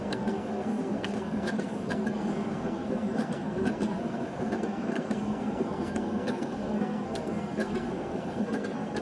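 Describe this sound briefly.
Steady background noise around a bar video slot machine.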